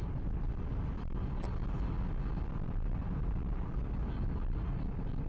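Strong wind buffeting the camcorder's microphone: a loud, steady low rumble that drowns out everything else.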